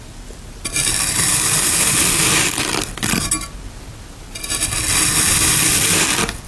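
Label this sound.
knife cutting sand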